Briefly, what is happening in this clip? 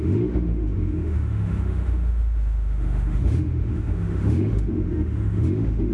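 Chevrolet Impala 3.8 L V6 with a resonator delete and dual Flowmaster 80 mufflers, heard at the tailpipe, idling and revved in several short blips, each rising and falling back to idle.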